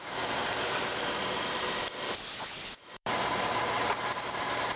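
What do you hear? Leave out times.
Vertical milling machine spindle running with a drill bit boring into metal stock clamped in a vise: a steady motor whine with cutting noise, broken by a few abrupt cuts.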